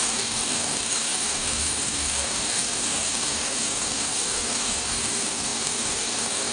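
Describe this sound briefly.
Small electric motor driving plastic Lego Technic gears and a turntable: a steady mechanical whir with an even hum and a high hiss.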